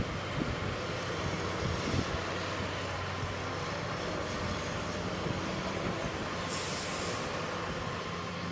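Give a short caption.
Diesel tractor engines running steadily under load as the tractors push and compact chopped corn on a silage pile.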